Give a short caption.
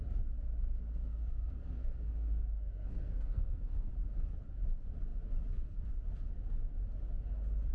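A London double-decker bus running along the road, heard from on board: a steady low engine drone and road rumble. The engine note shifts a few times as the bus changes speed.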